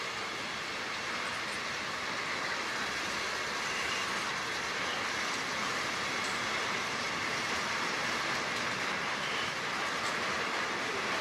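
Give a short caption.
Freight train of container and tank wagons rolling past, its wheel-on-rail noise steady and growing louder.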